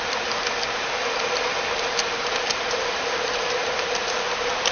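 Password typed on a laptop keyboard: a quick, irregular run of light key clicks over a steady hum.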